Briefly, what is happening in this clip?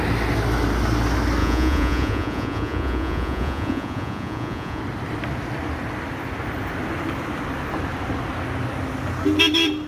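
Road traffic.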